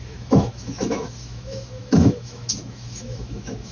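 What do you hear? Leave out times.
Black vinyl electrical tape being pulled off the roll and wrapped around a white wire, marking it as a live conductor.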